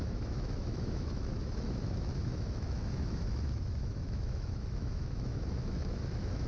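Loud steady rush of slipstream wind over the microphone of a camera mounted under a Cessna 172's fuselage in flight: a deep buffeting rumble with a hiss on top, and no engine tone standing out from it.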